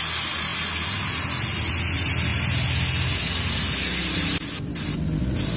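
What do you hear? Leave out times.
Air spray gun spraying a clear PU coat onto a motorcycle engine cover.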